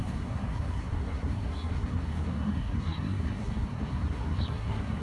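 A small bird gives a short, high chirp three times, about a second and a half apart, over a steady low rumble that is the loudest thing heard.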